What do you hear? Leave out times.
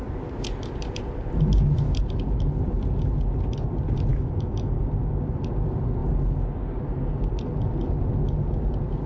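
Road and tyre noise inside the cabin of a Tesla Model 3 cruising at about 30 mph: a steady low rumble with no engine note.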